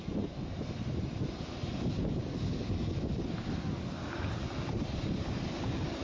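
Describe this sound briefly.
Jet airliner engines running at a distance, a steady rushing noise with a thin high whine, mixed with wind on the microphone.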